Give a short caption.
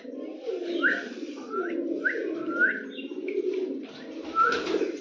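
A loft full of domestic pigeons cooing continuously.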